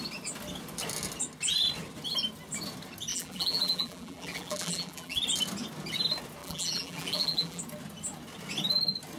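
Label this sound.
canary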